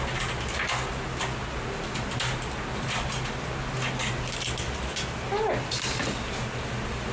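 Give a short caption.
Keys jangling and a door lock clicking as a wooden door is locked with a key, with scattered knocks and clicks of handling over a steady low hum.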